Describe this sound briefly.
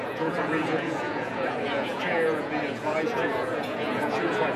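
Crowd chatter: many people talking at once, a steady babble of overlapping voices with no single voice standing out.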